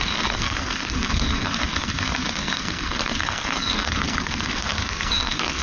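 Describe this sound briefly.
Rain pattering on a tent's fabric fly, heard from inside the tent as a dense, steady patter of drops.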